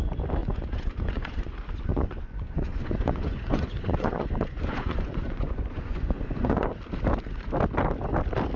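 Wind buffeting a GoPro's microphone over the rumble and clatter of a mountain bike riding a dirt trail, with frequent irregular knocks as the bike rattles over bumps.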